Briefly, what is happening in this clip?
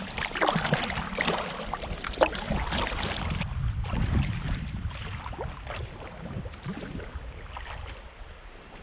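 Wind buffeting the microphone over water splashing and lapping around a canoe on the water.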